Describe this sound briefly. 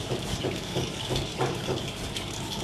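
Cleaver chopping rolled flatbread into strips on a plastic cutting board.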